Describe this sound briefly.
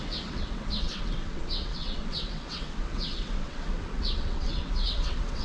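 Small birds chirping.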